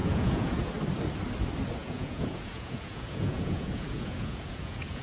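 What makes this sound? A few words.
thunderstorm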